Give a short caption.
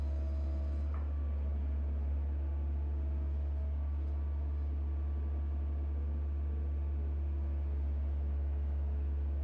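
Mustang skid steer engine running steadily.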